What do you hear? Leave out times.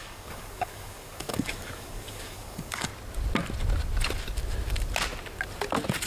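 Dry firewood sticks being chopped and snapped.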